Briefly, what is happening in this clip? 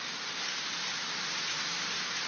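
Several 1950s–60s Märklin HO model trains running together on three-rail metal track, a steady rushing whir of small wheels on the rails and AC motors.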